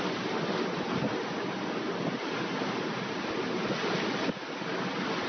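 Loud, steady rush of storm wind and heavy rain buffeting the microphone, with a short break about four and a half seconds in.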